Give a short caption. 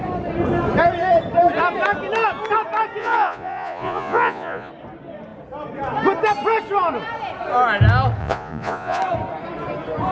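Spectators' voices overlapping in a large hall, talking and calling out.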